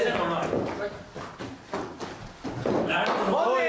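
People talking, with a single sharp crack of a cricket bat striking the ball about three seconds in.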